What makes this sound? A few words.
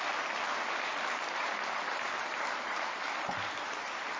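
applause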